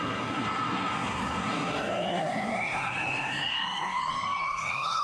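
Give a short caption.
Scania fire tanker on an emergency run, its diesel engine and tyres passing close.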